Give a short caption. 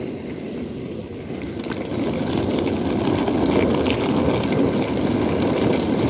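Hard-shell rolling suitcase's wheels rumbling steadily over rough, cracked asphalt as it is pulled along.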